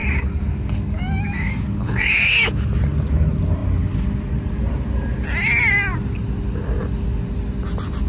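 Hungry stray cat meowing repeatedly for food: several short meows, the loudest a little over two seconds in and another at about six seconds.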